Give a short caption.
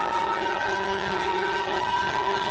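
Racing car engine running at high revs, its pitch climbing slowly and steadily.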